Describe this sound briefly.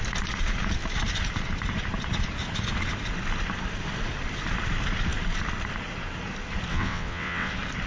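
Mountain bike rolling fast down a dirt and rock trail: the tyres crunch over the loose surface, and the bike clatters with many short knocks over bumps and rocks. Wind buffets the camera's microphone throughout as a low rumble.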